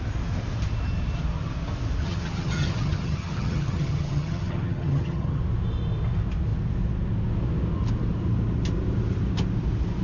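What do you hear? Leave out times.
Heavy steel cleaver chopping roast meat on a thick wooden chopping block.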